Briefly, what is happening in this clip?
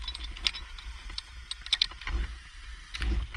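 Heavy irregular rumble of movement and wind buffeting on a firefighter's helmet camera, with the hiss of fire hose nozzles spraying water on a grass fire and scattered knocks and crackles of footsteps on burnt grass.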